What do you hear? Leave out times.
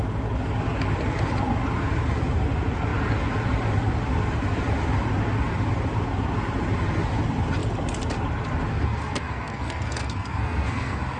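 Diesel truck engine running steadily, heard from inside the cab as a low rumble.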